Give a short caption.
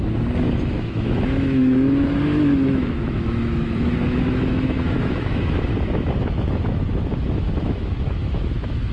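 Can-Am X3 XRC Turbo side-by-side's turbocharged three-cylinder engine running under way, its pitch rising and falling several times as the throttle is opened and eased off.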